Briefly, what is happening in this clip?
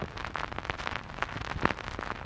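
Heavy vinyl-record crackle: dense, irregular clicks and pops over a hiss, an added old-record static effect.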